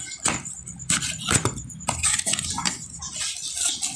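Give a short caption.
A cardboard box being handled and its flap pulled open: scattered rustles with several sharp clicks and taps.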